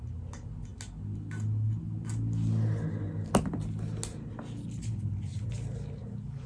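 Gloved hands handling Glock 19 pistol parts during cleaning: scattered small clicks and scrapes of polymer and metal, with one sharp click about three and a half seconds in, over a low hum.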